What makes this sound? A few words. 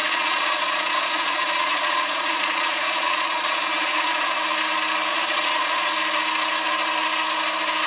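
lathe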